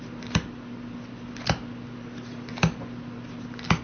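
Board-game cards being laid down one at a time: a sharp snap about once a second, four times, over a low steady hum.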